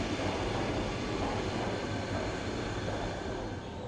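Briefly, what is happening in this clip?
Electric commuter trains running into the station: a Fukuoka City Subway train rumbling and clattering over the rails, with wheel squeal.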